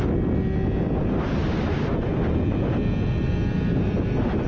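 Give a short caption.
Sport motorcycle at about 95 mph: heavy wind rush on the microphone over the engine's steady drone.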